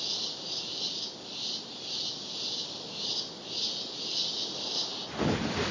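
Crickets chirping in a steady high pulsing rhythm, about two pulses a second. Near the end they give way to a louder rustling of bedclothes.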